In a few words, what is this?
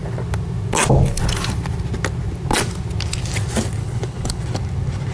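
adhesive backing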